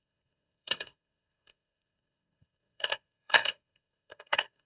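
Casino chips clacking together as they are counted and stacked to pay a bet: a quick cluster of sharp clicks about a second in, then several more between three and four and a half seconds.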